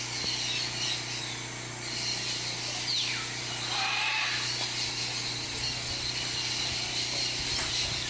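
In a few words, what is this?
bird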